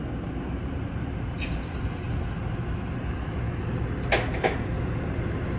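Crane engine running steadily with a low drone while it holds a section of roller coaster track aloft. Two short high chirps a little past the middle.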